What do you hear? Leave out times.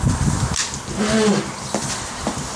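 Smokeless powder from a Winchester steel No. 2 shotshell being lit with a long lighter and burning with a soft hiss, a slow-burning powder.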